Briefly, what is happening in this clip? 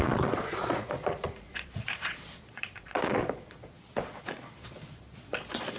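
Hands handling board game components and packaging.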